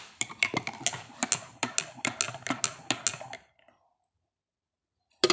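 Close handling noise from a black shoulder bag being handled right by the microphone: a quick run of clicks and rustling for about three and a half seconds that cuts off suddenly. After a short silence, one sharp click comes near the end.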